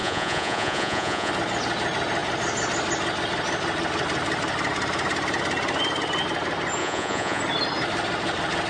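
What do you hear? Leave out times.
An engine runs steadily and loudly.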